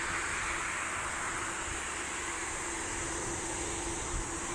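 Jet airliner engines heard as a steady rushing noise, with a faint steady hum underneath.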